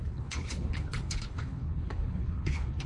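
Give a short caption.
Socket ratchet clicking in short runs as exhaust fasteners are worked, over a steady low rumble.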